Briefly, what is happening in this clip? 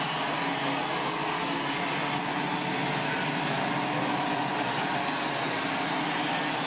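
A pack of Raket two-stroke racing kart engines running at speed together. It is a steady, overlapping engine note whose pitches drift up and down slightly as the karts accelerate and lift through the corners.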